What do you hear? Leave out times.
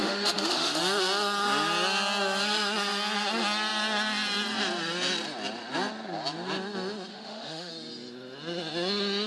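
Small two-stroke motocross bikes revving hard, several engines rising and falling in pitch as riders accelerate and shift through the gears, over a steady engine drone.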